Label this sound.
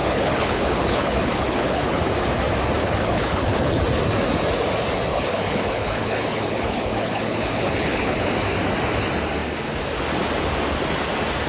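ocean waves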